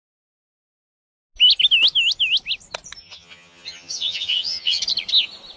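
Silence for about two seconds, then birds singing: quick, repeated rising-and-falling whistled notes with other chirps overlapping.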